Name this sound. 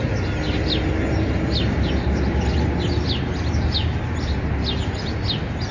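bird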